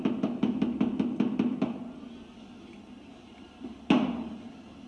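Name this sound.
theatre staff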